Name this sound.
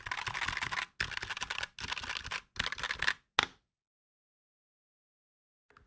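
mechanical keyboard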